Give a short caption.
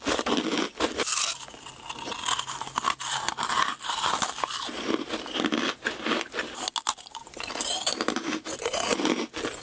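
Close-miked chewing of a sprinkle-coated chocolate cake pop, with many small irregular clicks and crackles from the sprinkles and wet mouth sounds.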